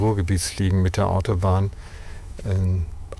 Weetfeld, Hamm, Germany - Ersatz-Aue entlang der Autobahn...
Looking at the Wetlands along the Motorway…
“Citizen Association Against the Destruction of the Weetfeld Environment”
(Bürgergemeinschaft gegen die Zerstörung der Weetfelder Landschaft)